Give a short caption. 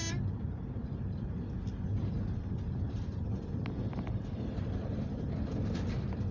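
Steady low rumble of a vehicle driving along a narrow road.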